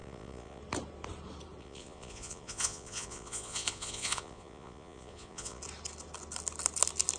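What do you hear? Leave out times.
Hamster nibbling and chewing a crisp romaine lettuce rib: irregular runs of quick, fine crunching crackles, over a steady low hum.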